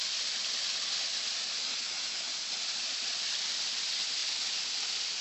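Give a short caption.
Waterfall splashing down a rock face onto the stones below, a loud steady hiss of falling water heard close up.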